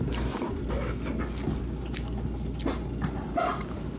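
Close-up eating sounds: a person chewing food, with small scattered wet mouth clicks, a few louder ones in the second half.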